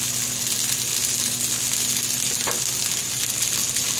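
Refined oil sizzling steadily on a flat tawa around sabudana-potato tikkis as they shallow-fry, a constant hiss with fine crackles.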